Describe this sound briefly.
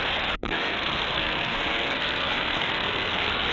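Loud, steady static hiss in the recording, with no voices or room sounds coming through, broken by about seven brief dropouts with small clicks.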